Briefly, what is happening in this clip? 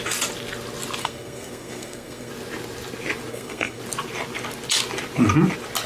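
Close-miked chewing of crispy fried chicken wing, with scattered crunches, bites and wet mouth clicks.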